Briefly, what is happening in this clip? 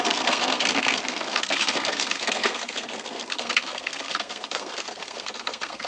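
Hard plastic wheels of a child's big-front-wheel tricycle rolling over a dirt path.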